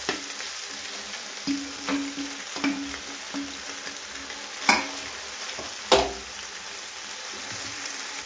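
Boiled macaroni pushed off a steel plate with a wooden spatula into a pan of frying vegetables: a steady sizzling hiss under scrapes and clinks, with two sharper knocks about four and a half and five and a half seconds in.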